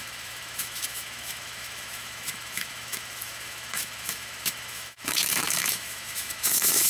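A tarot deck being shuffled by hand: scattered light clicks of cards for most of the time, then two louder bursts of rapid card flicking, one about five seconds in and a shorter one about a second later.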